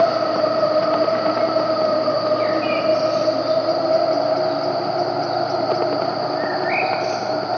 Bürgerseesträßle, Kirchheim unter Teck, Deutschland - winch launch - Windenstart
winch launch; glider airfield 'Hahnweide'
Sony PCM-D50; rec level 5; 120°